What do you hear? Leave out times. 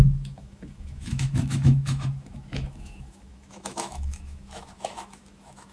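Chef's knife cutting into a ripe avocado on a wooden chopping board.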